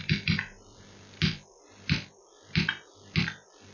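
Computer keyboard keys pressed one at a time, about eight sharp clicks. A quick run of four comes near the start, then single key presses follow roughly every two-thirds of a second.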